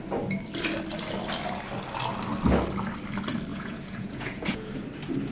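A thick white drink poured from a clay pot into a tall steel tumbler, splashing as it fills. Sharp clinks of steel cups come through, with a dull knock about two and a half seconds in.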